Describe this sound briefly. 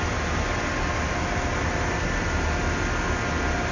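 Auto-striper jacquard circular knitting machine running steadily at speed: an even, unbroken mechanical noise with a low rumble and faint high steady tones.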